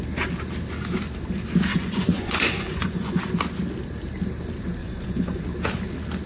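Tap water running into a stainless steel sink, with wet rubber gloves rubbing and slapping under it and one sharp click about two and a half seconds in.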